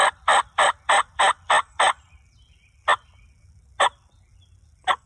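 Turkey call sounding a series of short, evenly spaced turkey notes, about three a second for two seconds, then single notes about a second apart and a quick pair near the end.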